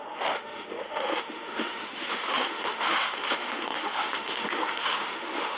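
Ice chunks coated in dry matcha powder being bitten and chewed: dense, irregular crunching and crackling.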